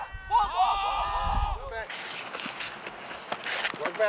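A person's long drawn-out shout on a football practice field, over low wind rumble on the microphone. About two seconds in the sound cuts abruptly to quieter open outdoor air with a few light knocks.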